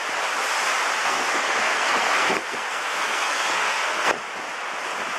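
Storm-force wind buffeting the microphone over the rush of lake waves breaking and splashing against a shoreline wall.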